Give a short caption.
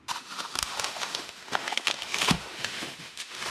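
Plastic packing wrap and cardboard being handled: irregular bursts of crinkling and rustling.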